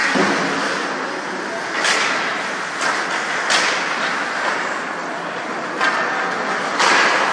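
Ice hockey play heard in a rink: a steady wash of arena noise and voices, broken about half a dozen times by sharp cracks and scrapes from sticks, skates and the puck on the ice and boards.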